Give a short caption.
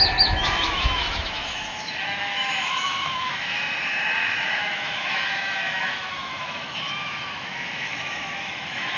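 A large flock of ewes and lambs bleating, many calls overlapping without a break.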